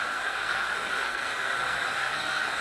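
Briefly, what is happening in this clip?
Water rushing and splashing against a ute's wheel and body as it drives through a shallow river causeway.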